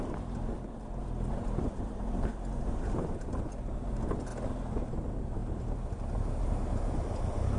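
Vehicle engine running steadily while driving, with wind buffeting the microphone and scattered small knocks and rattles.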